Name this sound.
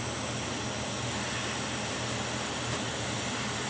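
hot air station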